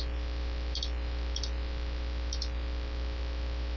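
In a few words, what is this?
computer mouse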